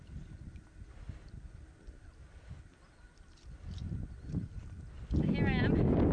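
Low wind rumble on the microphone with faint splashing as a plastic bucket is dipped into lake water to fill it. About five and a half seconds in there is a loud quavering call lasting under a second.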